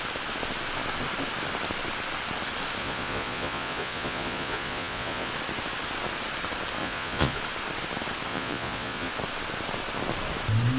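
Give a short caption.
Steady rain falling on a lawn and a paved street.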